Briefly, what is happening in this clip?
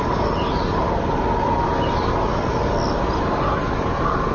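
Steady wind rush on the microphone and tyre noise from a bicycle riding along an asphalt path, with insects trilling faintly and high.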